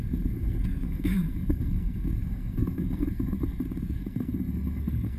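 Jeep Wrangler JK's V6 engine running at low trail speed over rough dirt, with a dense, irregular rattling and knocking from the body and suspension over the bumps. The sound is muffled, as picked up by a dash-mounted camera.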